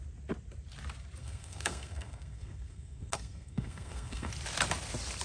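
Leafy tree branches being pulled down and bent by hand: twigs cracking and leaves rustling, with one sharp snap about three seconds in and a longer stretch of crackling and rustling near the end.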